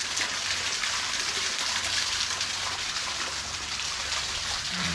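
Steady rushing hiss of water, even and unbroken, with no single events standing out.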